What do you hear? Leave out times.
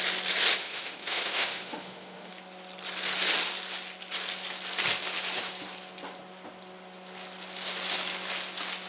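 Thin plastic freezer bags crinkling and rustling as raw steaks are bundled into them by hand, in three spells with short lulls between, over a faint steady hum.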